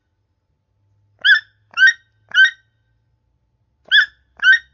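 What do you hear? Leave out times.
Toucan calling.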